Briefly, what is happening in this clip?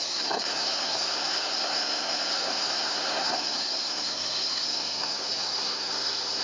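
Steady outdoor insect chorus, a high shrill drone.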